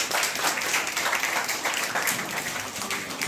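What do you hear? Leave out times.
A small group applauding by hand, starting with a few scattered claps and quickly filling out into dense clapping.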